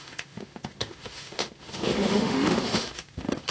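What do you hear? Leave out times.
Scissors snipping and slicing through packing tape on a cardboard box: a run of sharp clicks and crinkling.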